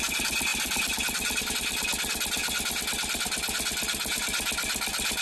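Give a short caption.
1926 Wade drag saw's single-cylinder engine running steadily with rapid, even firing strokes, working the long crosscut blade back and forth with nothing to cut.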